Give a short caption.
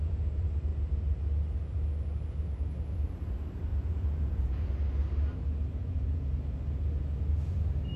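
Steady low rumble of a Long Island Rail Road train, heard from inside a bilevel coach while another train passes close alongside.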